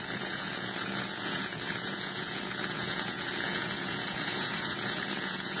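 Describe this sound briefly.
MIG (GMAW) welding arc with 0.035 in ER70S-6 wire, running one continuous bead along the outside corner joint of two steel plates.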